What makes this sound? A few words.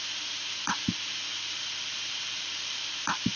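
click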